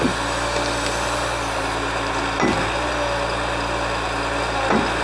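Logging truck's diesel engine running steadily to drive its hydraulic log-loading crane, with three sharp wooden knocks as logs strike the load: just after the start, about two seconds in, and about four and a half seconds in.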